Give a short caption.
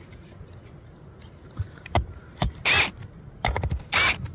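Metal track gauge scraping and clicking against the rails of 7½-inch gauge track as it is slid along and seated.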